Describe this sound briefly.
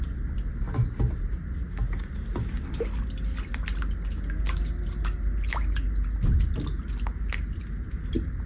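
Small drips and splashes of shallow water as hands swish a bundle of hair extensions through a salon shampoo bowl, scattered irregularly over a steady low hum.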